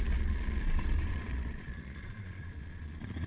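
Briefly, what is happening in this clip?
ATV engine running steadily while riding along a gravel track, with low rumble.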